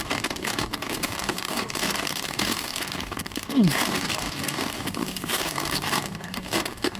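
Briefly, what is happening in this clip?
Plastic popcorn snack bag crinkling and rustling as it is handled, a dense run of small irregular crackles.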